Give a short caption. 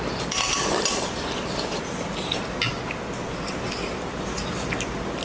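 Metal spoons and chopsticks clinking now and then against stainless-steel bowls during a meal, over steady room noise.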